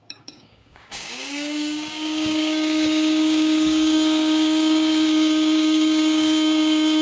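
Electric blade coffee grinder grinding whole cumin seeds. After a few clicks as it is handled, the motor starts a little over half a second in, its whine rising as it spins up, and then runs steady.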